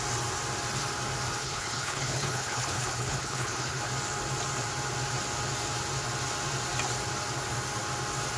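Chicken strips and carrot strips sizzling in a pan as they are stirred with a wooden spatula, over a steady low machine hum.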